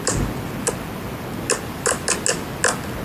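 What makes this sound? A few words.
slime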